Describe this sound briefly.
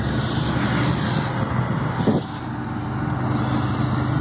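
Vehicle engine running with a steady low hum, heard from inside the cab.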